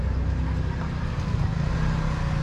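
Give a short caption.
A motor vehicle's engine running close by, a steady low hum, over the even hiss of heavy rain.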